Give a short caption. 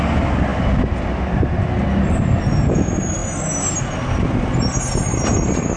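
Peterbilt garbage truck with an Amrep automated side loader working carts. The diesel engine runs and revs up and down as the hydraulic arm cycles, with repeated sharp clanks and bangs from the arm and the plastic carts.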